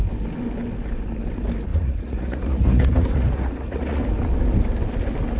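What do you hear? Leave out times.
Mountain bike riding down a dirt trail, heard from an action camera on the rider: a steady rush of wind on the microphone mixed with tyre rumble and rattling, with a few sharp knocks from bumps.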